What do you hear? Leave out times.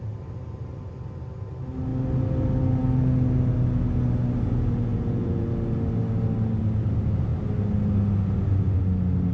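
Lake Renegade amphibian's pylon-mounted piston engine and pusher propeller droning, with wind noise.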